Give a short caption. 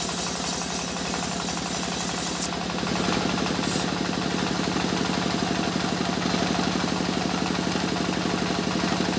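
Sawmill saw running steadily with a low hum while its blade cuts lengthwise through a mahogany log.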